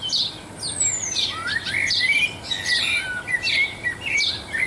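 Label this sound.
birds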